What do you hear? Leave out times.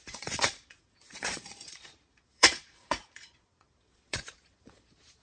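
Digging by hand in soil and leaf litter.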